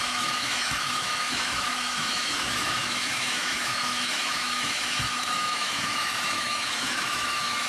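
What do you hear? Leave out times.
Eibenstock handheld paddle mixer running steadily, its paddle churning a cement-based stamp overlay mix in a plastic bucket, with a constant motor whine.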